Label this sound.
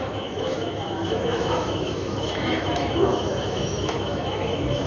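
ambience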